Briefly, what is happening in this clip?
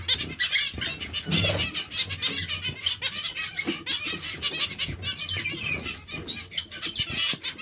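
Zebra finches bathing at a metal water bowl: wing-flapping and splashing thumps come again and again over a continuous chatter of many short chirping calls.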